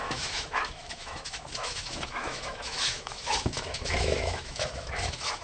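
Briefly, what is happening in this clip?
Two dogs playing together in snow, with dog vocalisations and scuffling throughout.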